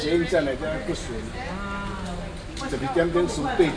龍生公園, Da'an District, Taipei City - Children and family
Morning in the park, Children and family, The old woman in the park